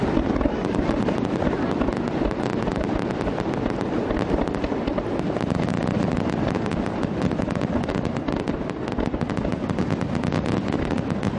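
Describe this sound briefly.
A rapid-fire fireworks barrage: shells launched and bursting in quick succession, giving a dense stream of sharp bangs and crackles over a continuous low rumble.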